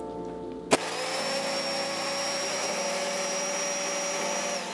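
Hamilton Beach countertop blender switched on with a click about a second in, its motor running with a steady whine as it grinds dry Flamin' Hot Cheetos into crumbs, then stopping near the end.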